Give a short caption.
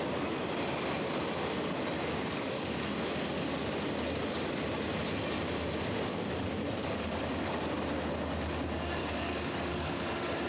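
Double-stack container train of well cars rolling past at close range: a steady rumble of wheels on rail with clickety-clack over the joints.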